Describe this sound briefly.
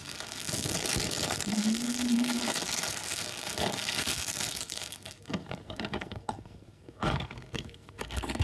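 Plastic shrink-wrap being torn and crinkled off a DVD case, a long run of crackling with many small clicks.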